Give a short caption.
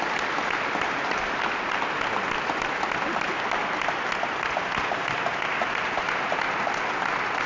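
Audience giving a standing ovation: many people clapping in sustained, steady applause.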